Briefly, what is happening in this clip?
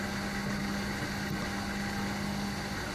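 Steady low electrical hum over a faint hiss.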